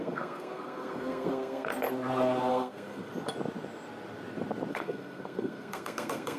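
Metal clicks and knocks as a starter motor's housing and parts are handled and fitted together on a workbench. It ends in a quick run of sharp clicks a little over five and a half seconds in. A brief humming tone with overtones sounds about one and a half seconds in, over a steady faint high whine in the background.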